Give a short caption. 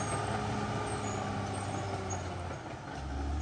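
Caterpillar D6R XL bulldozer's diesel engine working under load as it pushes soil and brush, its pitch rising and falling.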